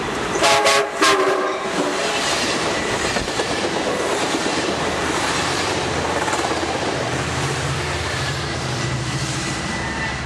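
Passenger train sounds its horn in a few short blasts about a second in, then its double-deck coaches pass close by with a steady wheel-on-rail rumble and clatter.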